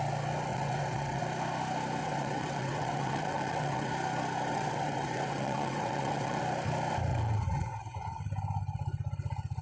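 Motorcycle engine running steadily at low speed along a path. About seven and a half seconds in it briefly gets louder, then falls to a quieter, evenly pulsing note as the bike slows.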